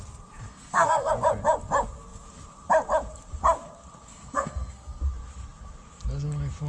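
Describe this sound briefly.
A small dog barking in short, sharp barks.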